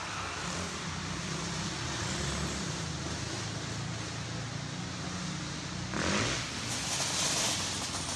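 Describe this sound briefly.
Race car engines running laps on a track, a steady loud drone.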